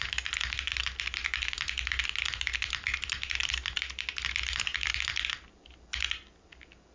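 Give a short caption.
Mechanical keyboard typing on a KBDFans Tofu 65 2.0 with Alpaca v2 linear switches, a bowl-mounted FR4 plate and GMK keycaps, a build the owner finds quite muted.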